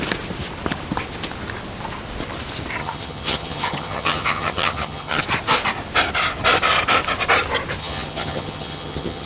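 Two dogs, a black dog and a young black-and-white puppy, play-fighting: panting and short scuffling mouth noises, with a cluster of louder short sounds between about three and a half and seven and a half seconds in.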